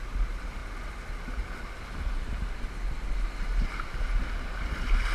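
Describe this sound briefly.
Wind buffeting a body-worn camera's microphone, over the steady rush of a fast river flowing below.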